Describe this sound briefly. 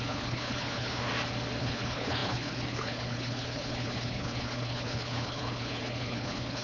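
Steady low electrical hum with a few faint high tones over it, broken only by three faint brief clicks.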